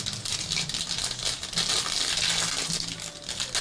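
Foil wrapper of a football trading card pack crinkling as it is handled and torn open by hand, in a dense crackle that gets louder just before the end.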